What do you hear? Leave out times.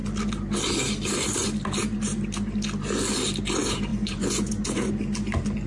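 Bare hands tearing and prying apart a cooked animal head in a chilli-oil sauce: wet squelching and tearing of meat and gristle, small cracks and clicks of bone, and chewing between pulls. A steady low hum runs underneath.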